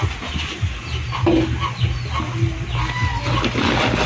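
Chickens clucking, several short calls.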